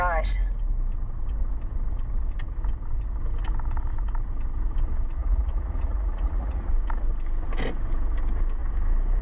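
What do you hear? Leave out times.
Car driving.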